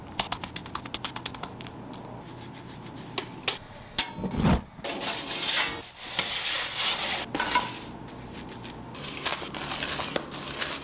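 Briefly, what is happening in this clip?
A run of pizza-making handling sounds. Quick light clicks and taps come first.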